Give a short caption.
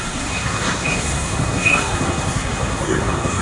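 Motorbike engine running while it is ridden, with a steady low rumble throughout.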